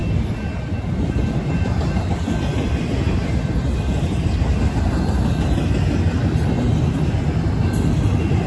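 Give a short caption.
Double-stack intermodal freight train's container well cars rolling past close by: a steady, loud rumble of steel wheels running on the rails.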